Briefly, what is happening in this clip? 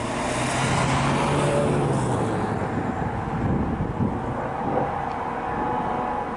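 Road traffic with a motor vehicle passing close by.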